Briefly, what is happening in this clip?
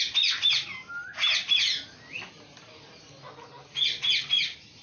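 Caged green parakeet squawking: harsh calls in quick runs of two to six, four runs in all.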